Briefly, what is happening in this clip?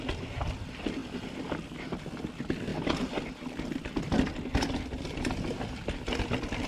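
Downhill mountain bike clattering over rough trail: tyres on dirt, with frequent sharp knocks and rattles from the frame and chain as it hits rocks and roots.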